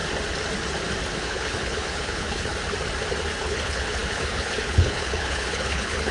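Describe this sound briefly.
Steady rush and trickle of a small stone-lined creek cascading over rock ledges into a pond, with a low rumble underneath.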